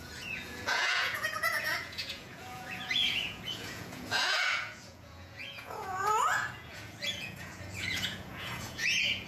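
African grey parrot making a series of short squawks and calls, one every second or two, the loudest about four and a half seconds in. One call near the middle swoops down in pitch and back up.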